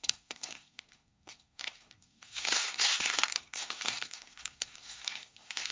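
Clear plastic zip bags of diamond painting drills crinkling and rustling as they are handled, with a short lull about a second in.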